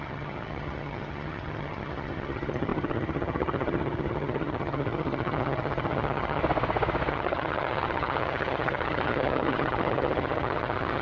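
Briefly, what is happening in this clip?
Mil Mi-28 attack helicopter flying close past.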